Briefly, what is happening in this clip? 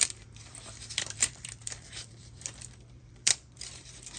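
Print-in-place articulated PLA+ dragon flexed in gloved hands, its many printed segments and scales clicking and rattling against each other in quick irregular clusters.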